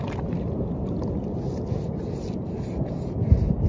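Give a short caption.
Toothbrush scrubbing algae off a turtle's shell: quick, repeated scratchy brushing strokes.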